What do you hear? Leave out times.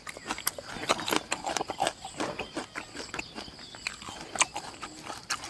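A person chewing a mouthful of fish larb and fresh green onion close to the microphone: a run of soft, irregular mouth clicks.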